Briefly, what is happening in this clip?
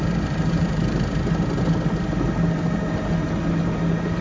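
Helicopter engine and rotor running steadily from inside the cabin during a low descent, a loud constant drone with a strong low hum.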